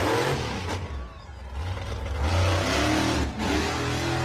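Monster truck engine revving hard, its pitch rising and falling. It is loud at first, eases off about a second in, then climbs again for a couple of seconds before dropping near the end.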